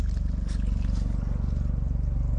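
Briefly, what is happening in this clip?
A steady, low engine drone with a fast, even pulse.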